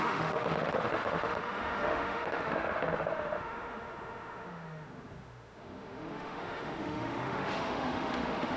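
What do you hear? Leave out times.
Mercedes-AMG E63's twin-turbo V8 revving up and down through the gears with its exhaust flaps open in Sport+, getting louder and fainter as the car drives away and comes back past.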